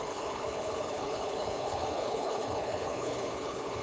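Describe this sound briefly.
LGB G-scale model train rolling along its track, a steady rumble of wheels on rail with occasional low knocks.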